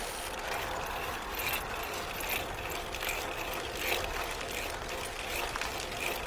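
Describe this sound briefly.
Bicycle being pedalled along a road.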